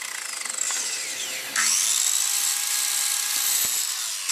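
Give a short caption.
Electric sliding compound miter saw cutting short blocks of pallet wood, one cut after another. Each time the motor spins up.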